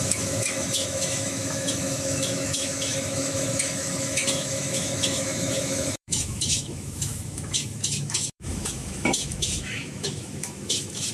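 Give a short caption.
Egg noodles stir-frying in a steel wok over a strong flame: steady sizzling, with a metal ladle scraping and clinking against the wok over a steady hum.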